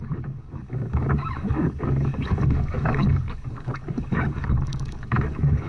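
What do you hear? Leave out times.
Water splashing and sloshing against the hulls of two sea kayaks held side by side, with irregular sharp knocks and splashes over a low rumble.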